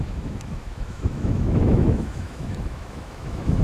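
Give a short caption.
Small digger's engine running steadily.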